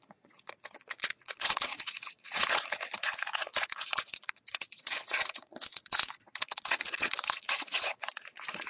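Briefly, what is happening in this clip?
Plastic and cardboard wrapping on a sealed box of Strata baseball cards being torn and crinkled by hand as it is opened: a long run of crackling rustles with short pauses.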